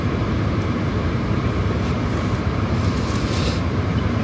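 Steady low rumble of background room noise with a constant low hum, and a brief high hiss about three seconds in.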